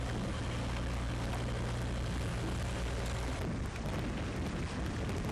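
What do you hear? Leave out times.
Wind buffeting the microphone over the rush of water aboard a sailboat underway.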